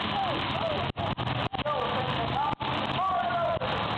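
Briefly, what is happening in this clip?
Demolition derby cars running and revving in a mud arena, with occasional sharp knocks, under loud, steady spectator voices.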